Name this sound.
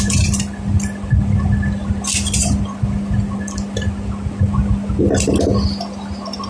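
foil wrapper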